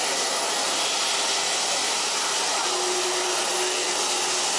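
Boeing 737 airliner's CFM56 turbofan engines at taxi idle as it rolls in to the stand: a loud, steady rushing hiss with a thin high whine.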